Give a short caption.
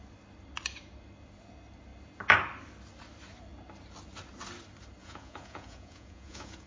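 A metal spoon clinking against a glass bowl and a china plate in scattered light taps while a sauce is stirred and spread.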